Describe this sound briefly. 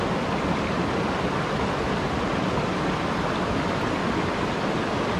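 A swift, rain-fed rocky river rushing steadily over stones.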